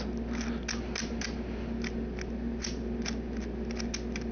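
Plastic 3x3 speed cube being turned by hand: about a dozen sharp clicks at uneven spacing as the layers turn and snap into line.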